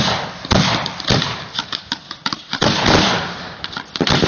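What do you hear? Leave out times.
Fireworks grand finale at close range: mortar tubes launching aerial shells in rapid succession, launch thumps and shell bursts overlapping.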